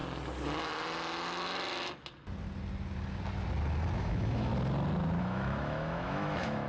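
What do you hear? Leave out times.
Modified car engine accelerating hard.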